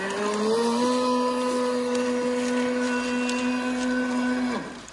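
Traxxas Blast RC boat's electric motor whining steadily at speed on the water. Its pitch steps up about half a second in as the motor speeds up, holds, then falls away near the end.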